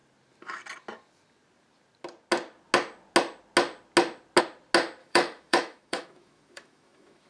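Small hammer tapping on a brass hinge fitted to a wooden box: a few light taps about half a second in, then a steady run of about ten sharp taps, a little over two a second, followed by a couple of faint clicks.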